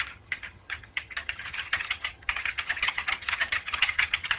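Computer keyboard being typed on quickly: a fast, uneven run of key clicks as a line of text is entered.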